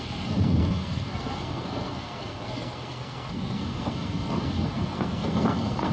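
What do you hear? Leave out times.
Wind buffeting the microphone.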